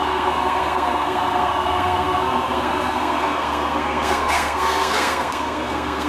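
Electric fish grinder running with a steady, many-toned motor hum, and a short burst of harsher grinding noise about four seconds in as salmon carcasses are fed into it.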